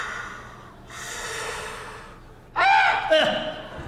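Two breathy, rushing exhalations, then a short high cry with a pitch that bends up and down about three seconds in.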